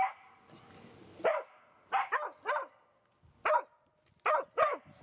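A dog barking repeatedly: about nine short barks, with a brief pause a little past the middle.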